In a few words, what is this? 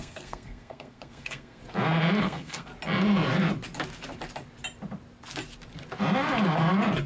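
twine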